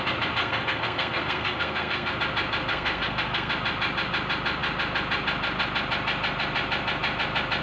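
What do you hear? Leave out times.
Toyota Hilux common-rail diesel engine idling with a steady, even knock. The injector feedback readings point to a damaged number 1 injector as the cause of the knocking.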